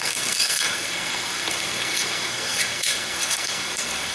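Aluminum foil tape crinkling and crackling as it is wrapped around a filter capacitor can, with scattered sharp clicks, a cluster near the start and the loudest about three seconds in.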